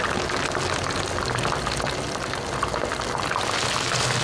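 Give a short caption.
Hot oil sizzling and crackling steadily around a battered mussel fritter deep-frying in a wok, with many small pops.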